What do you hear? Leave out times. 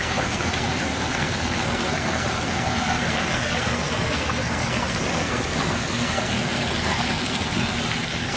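Water trickling and splashing steadily down a small stacked-stone waterfall into a koi pond.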